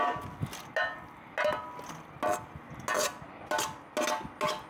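Stainless steel mixing bowl clanking: about eight sharp metallic knocks, each ringing briefly, as mushrooms are added to the salad dressing.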